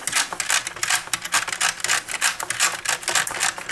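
Rapid, irregular clicking of a combination lock's thumbwheels being spun with a thumb, several clicks a second. The lock is in change mode and its code wheels are being scrambled to set a new combination.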